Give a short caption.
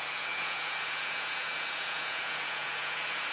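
Handheld angle grinder grinding the cutting edge of a steel lawn mower blade clamped in a vise: a loud, steady grinding hiss over the motor's whine.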